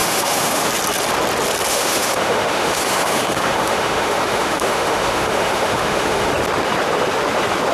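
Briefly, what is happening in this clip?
River water flowing steadily, with a few sharp clicks and brief rustles now and then.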